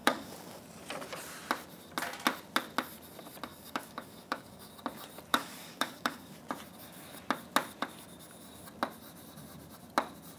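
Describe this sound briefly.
Chalk writing on a blackboard.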